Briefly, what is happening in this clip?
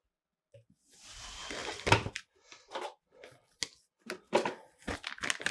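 Cardboard motherboard box being opened and a metallic anti-static bag handled: irregular crinkling and rustling with small cardboard knocks, in stops and starts.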